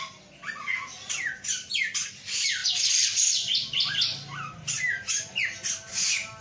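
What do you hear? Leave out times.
Caged male samyong songbird singing in full voice.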